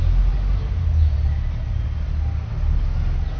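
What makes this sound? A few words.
traffic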